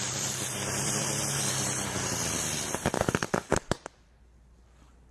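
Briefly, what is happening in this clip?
A small ground firework burning on ice.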